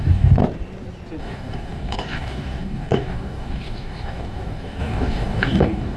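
Drill boots stamping on a packed-earth parade ground: three sharp single stamps a couple of seconds apart, over a faint outdoor background.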